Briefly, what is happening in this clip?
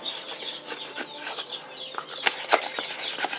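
Young kittens scrambling and wrestling on a blanket in a wooden box bed.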